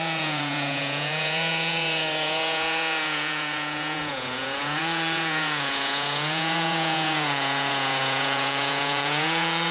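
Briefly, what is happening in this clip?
Chainsaw mill ripping lengthwise through a Cedar of Lebanon log, the chainsaw engine running flat out under load.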